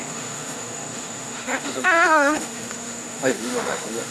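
Pit bull whining in short wavering cries while clamped onto a hanging tire, once about one and a half seconds in and again in the last second or so.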